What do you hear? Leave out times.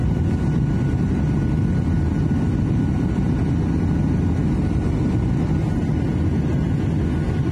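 Inside the cabin of a Boeing 737-800 climbing after takeoff: the steady low rumble of its CFM56-7B jet engines and rushing air through the fuselage.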